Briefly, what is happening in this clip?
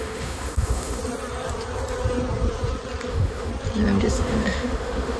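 Honeybees buzzing steadily around an opened hive during an inspection, a hum of many wings.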